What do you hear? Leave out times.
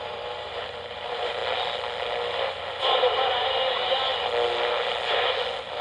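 Radio-station intro sound with a thin, radio-speaker quality: a steady noisy wash with a few held tones, ending abruptly.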